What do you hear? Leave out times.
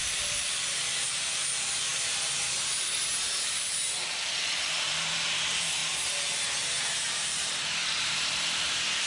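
Handheld angle grinder grinding sheet steel: a steady high whine over a rasping hiss that wavers as the disc is pressed into the metal.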